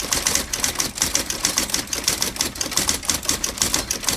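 Typewriter keys clacking in a quick, uneven run of several strikes a second. Near the end there is a short, high ring, and then the typing stops abruptly.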